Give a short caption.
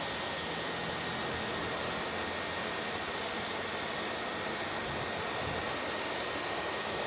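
Commercial high-pressure washer spraying a car with water: a loud, steady rushing hiss with a thin, steady whine over it. The hiss shifts slowly up and down in tone as it goes.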